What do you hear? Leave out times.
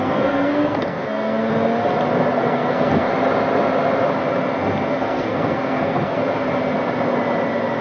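A car driving along a road, with steady engine and tyre noise.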